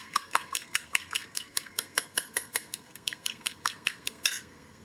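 Metal fork beating a raw egg in a small glass bowl, clinking quickly and evenly against the glass several times a second; the clinking stops shortly before the end.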